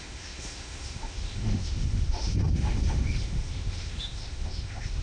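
Birds chirping: many short, high, falling chirps, several a second, over a low rumble that swells about two to three seconds in.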